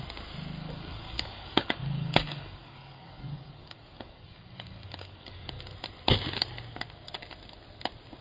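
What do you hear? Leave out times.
Wood cooking fire crackling.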